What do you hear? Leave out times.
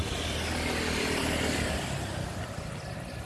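Road traffic: a motor vehicle passes close by.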